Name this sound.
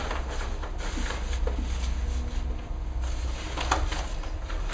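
paper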